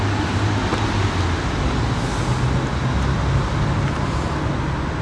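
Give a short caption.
Steady road traffic noise, a continuous rumble and hiss of passing motor vehicles with engine hum that swells and fades, and a few faint clicks.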